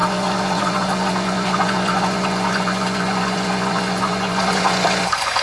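Bunn My Cafe single-cup coffee maker running a brew cycle: a steady electrical hum over faint water sounds, the hum cutting off abruptly about five seconds in.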